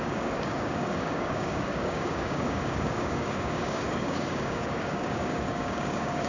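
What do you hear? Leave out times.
Steady harbour background: an even low rumble and hiss with a faint engine drone, and wind on the microphone.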